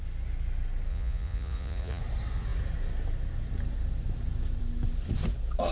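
Low, steady rumble of a Mazda 323 running, heard from inside the cabin, with a few brief knocks near the end.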